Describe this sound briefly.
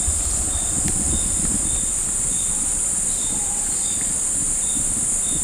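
Steady high-pitched chorus of rainforest insects.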